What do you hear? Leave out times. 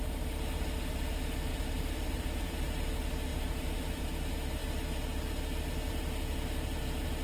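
Heavy truck's diesel engine idling steadily, heard from inside the cab, with a strong low rumble.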